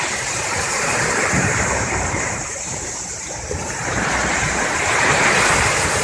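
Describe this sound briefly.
Sea waves washing on the shore.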